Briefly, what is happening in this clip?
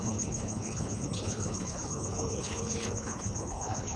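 Crickets trilling in a steady, high, rapidly pulsing trill, with faint scattered clicks and taps.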